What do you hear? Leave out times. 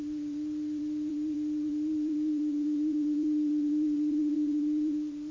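A low-pitched pure test tone from a hearing-test signal generator, held steady in pitch. It grows gradually louder as the volume dial is turned up.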